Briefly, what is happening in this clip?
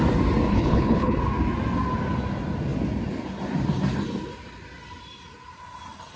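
CSX freight train passing close by.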